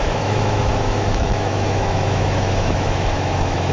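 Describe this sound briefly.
Porsche 914's 2.0-litre air-cooled flat-four engine running as the car drives, picked up behind the rear window, its pitch drifting up and down with speed. Wind and road noise run under it, along with a little static.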